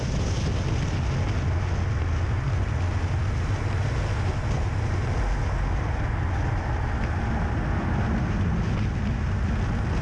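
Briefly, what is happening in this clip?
Car running on a circuit, heard from on board: steady engine drone with road and tyre noise from the wet track.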